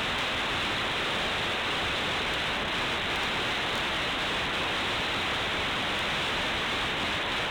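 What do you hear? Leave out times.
Loud, steady hiss like static, with no beat, tones or voices coming through. It is pinned near full loudness the whole time, the sign of a saturated, overloaded recording.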